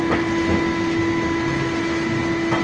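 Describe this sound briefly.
Railway coaches on the platform road, their wheels giving scattered clicks over the rail joints, over a steady unchanging hum.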